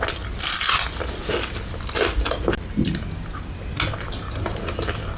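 Close-miked crisp bite into a raw red onion, loudest just under a second in, followed by several smaller crunches as it is chewed.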